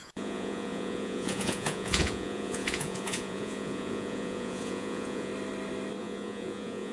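Light clicks and taps from cats sparring with their paws against a door and skirting board: a quick cluster around one and a half seconds in, peaking in a dull thump, and a few more about two and a half seconds in. A steady hum with several fixed tones runs underneath.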